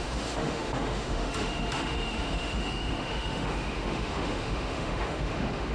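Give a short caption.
R160A subway train pulling out and moving away, its wheels squealing in a steady high tone and clicking over the rail joints.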